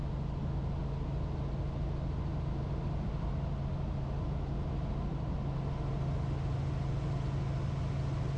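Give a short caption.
Helicopter running in flight: a loud, steady drone of engine and rotors with a strong constant low hum.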